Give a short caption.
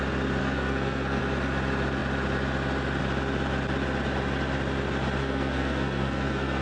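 Kubota MX tractor's diesel engine running at a steady speed.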